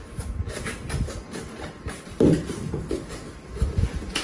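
Cardboard shipping box being opened by hand, its taped flaps pulled apart with scattered scraping and rustling of cardboard. One sharp snap about two and a half seconds in is the loudest sound.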